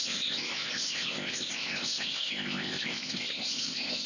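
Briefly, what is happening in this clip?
Many caged budgerigars and cockatiels chattering and screeching together in a continuous, shrill din.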